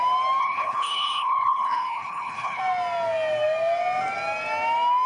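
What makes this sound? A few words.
police siren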